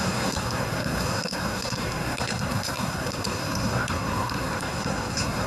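Pop Rocks candy crackling in a mouth: faint, scattered little pops and clicks, a dozen or so spread over several seconds.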